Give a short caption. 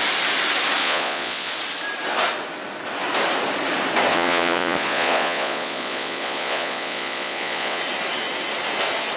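Steel rolling-mill noise.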